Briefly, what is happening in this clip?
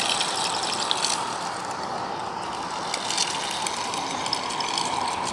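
Outdoor street ambience: a steady hiss.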